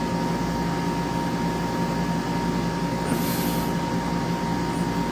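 Steady machine hum with several constant tones, and a brief soft hiss about three and a half seconds in.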